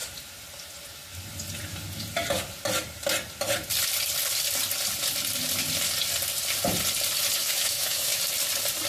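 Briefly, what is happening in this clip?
Food frying in an aluminium pot on a gas burner while a metal spoon stirs and scrapes against the pot.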